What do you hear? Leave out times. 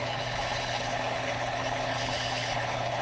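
Bench combination belt-and-disc sander running steadily with a constant motor hum, as a small metal part is held against the spinning disc and ground down.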